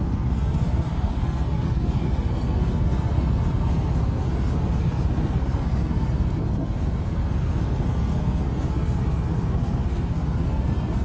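Steady low rumble of a Moskva-type river excursion boat's diesel engine running under way.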